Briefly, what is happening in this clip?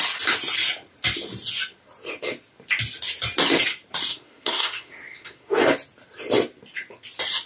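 Metal forks and spoons clinking and scraping on stainless steel plates in a rapid, irregular run, with slurping and chewing of noodles.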